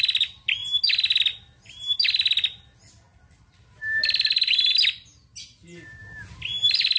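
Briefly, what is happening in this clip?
Female tailorbird calling.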